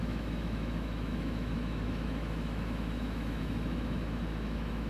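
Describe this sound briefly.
Steady outdoor background rumble with a constant low hum and a faint, steady high tone, unchanging throughout; no vehicle passes.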